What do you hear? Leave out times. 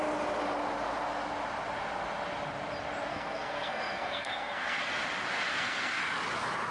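Road traffic passing on a main road: a vehicle goes by with a low engine drone that falls slightly in pitch.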